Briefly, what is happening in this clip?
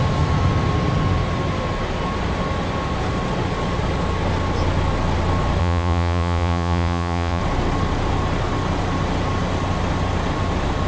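Diesel engine of a MAN NG 313 articulated bus, heard from aboard: it runs steadily.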